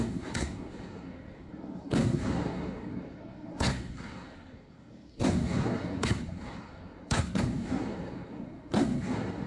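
Canister firework shells being fired in sequence: about nine sharp booms, irregularly spaced, each trailing off in a rolling echo.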